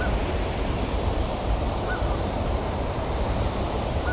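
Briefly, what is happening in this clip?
Steady rush of water pouring over a lake spillway.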